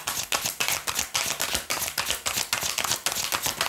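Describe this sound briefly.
A tarot deck shuffled by hand: a rapid, continuous run of card flicks and slaps.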